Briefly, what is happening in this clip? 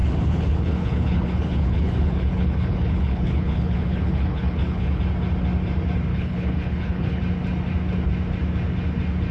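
Amtrak passenger train of Superliner bilevel cars rolling past on departure and pulling away, a steady low rumble with a diesel drone that slowly eases.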